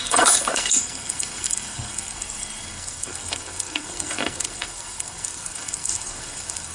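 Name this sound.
toy pot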